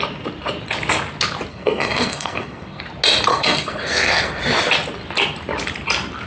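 Close-miked eating of spicy instant ramen noodles: wet mouth clicks and smacks while chewing, with a louder slurp about three seconds in.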